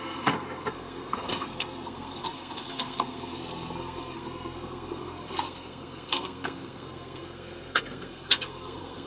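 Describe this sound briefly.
JCB 3DX backhoe loader's four-cylinder diesel engine running steadily, with scattered sharp clicks and knocks from the machine now and then.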